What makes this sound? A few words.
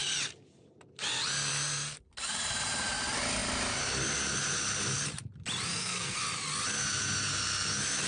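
cordless drill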